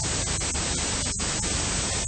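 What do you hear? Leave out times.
Steady hiss of blank recording noise with a low hum underneath, broken by many brief dropouts.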